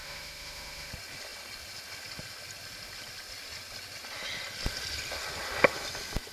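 Water splashing and churning as a hooked wels catfish thrashes at the surface, over a steady hiss, with a few sharp clicks. A louder patch of low noise lasts about a second and a half, starting a little past the middle.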